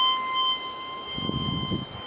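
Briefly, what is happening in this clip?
Ultra-micro RC jet's electric ducted fan whining in flight.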